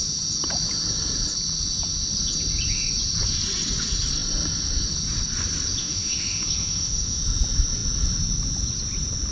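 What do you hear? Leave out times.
Steady, high-pitched insect chorus droning throughout, with a low rumble underneath.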